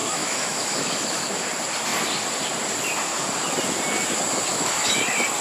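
Steady high-pitched drone of insects in park vegetation, with a few short, faint bird chirps in the middle and near the end.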